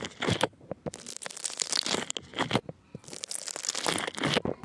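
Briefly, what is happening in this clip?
Slime being squished and pressed by hand. Faint wet clicks come first.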